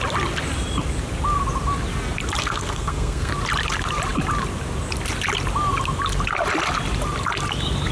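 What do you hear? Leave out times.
Shallow muddy water splashing and sloshing in irregular bursts as hands grope through it for fish, with a struggling fish splashing as it is lifted out.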